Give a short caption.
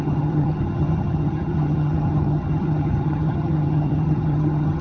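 Boeing 737 cabin noise in flight: the steady drone of the jet engines and the airflow past the fuselage, a low rumble with faint steady tones above it.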